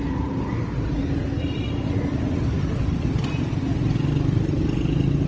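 Small motorcycle engine running at low speed, a steady rumble that grows slightly louder in the second half.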